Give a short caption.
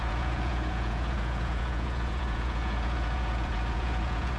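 MTZ tractor's diesel engine running steadily, heard from inside the cab: a loud, even drone with a steady whine over it.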